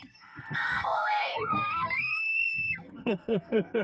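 Excited, high-pitched screaming: an excited yell, then one long, very high shriek held for about a second that cuts off sharply, then laughter near the end, as a big snapper comes up beside the boat.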